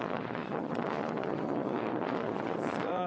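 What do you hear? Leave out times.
Strong wind buffeting the microphone over splashing water as a small hammerhead shark writhes against the side of a kayak.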